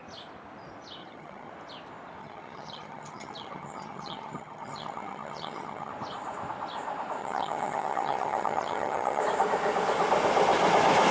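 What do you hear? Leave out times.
Class 66 diesel freight locomotive.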